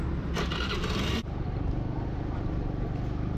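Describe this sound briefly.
Motor scooter engine running with a steady low hum.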